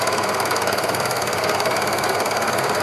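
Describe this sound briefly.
A Super 8 film projector running: an even, unchanging mechanical whirr.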